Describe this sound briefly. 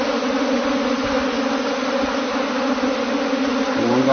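A large mass of honey bees buzzing steadily as one dense drone.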